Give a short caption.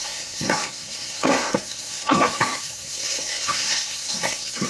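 Fried rice being stirred in a non-stick Teflon pan, sizzling in oil.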